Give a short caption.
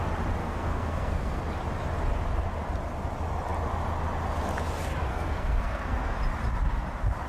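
Lifan X60's 1.8-litre VVT four-cylinder engine idling, heard at the exhaust as a steady low note.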